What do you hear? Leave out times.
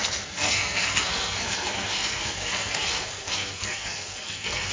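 Chicken pieces sizzling in hot oil in a nonstick frying pan as they are lightly browned.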